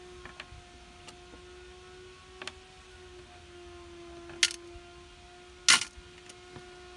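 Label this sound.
plastic parts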